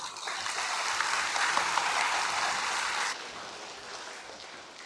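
Audience applauding and clapping, which drops off sharply a little over three seconds in, leaving a fainter clapping that dies away.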